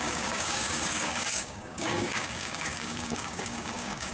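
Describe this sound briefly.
Jianbing batter topped with egg sizzling steadily on an electric pancake pan as the egg cooks through, with scattered clicks and a few louder knocks from handling the pan.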